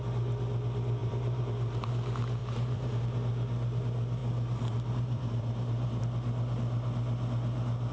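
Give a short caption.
Air conditioner's outdoor condensing unit running, a loud steady low hum that does not change.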